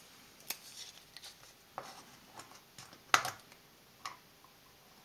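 A few light, scattered clicks and taps of small objects being handled, the sharpest about three seconds in.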